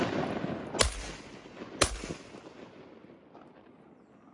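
Two shotgun blasts about a second apart, each with a long rolling echo that fades away over the following seconds.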